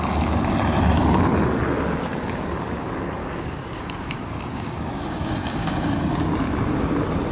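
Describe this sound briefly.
Street traffic.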